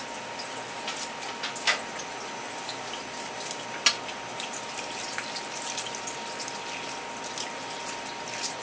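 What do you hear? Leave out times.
Thin stream of tap water from a sink sprayer running and dripping onto a wet wooden cutting board while a spear squid mantle is rinsed and handled.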